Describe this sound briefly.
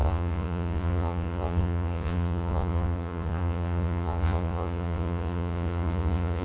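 Chickens clucking and calling in the coop.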